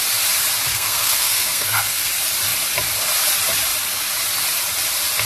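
Marinated chicken strips sizzling steadily in oil in a pan over low heat, with a wooden spatula stirring them and now and then clicking against the pan.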